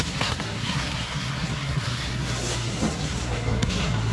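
A low, steady engine hum that grows a little louder near the end, with a few light knocks over it.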